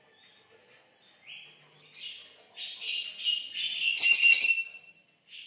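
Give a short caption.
Sooty-headed bulbul singing.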